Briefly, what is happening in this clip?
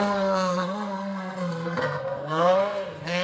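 A rally car at full throttle approaching and passing on a tarmac stage, its engine note climbing and dropping through the gears.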